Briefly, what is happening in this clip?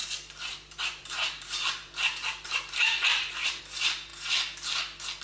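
Plastic spatula stirring and scraping a dry sugar-and-baking-soda powder in a porcelain bowl.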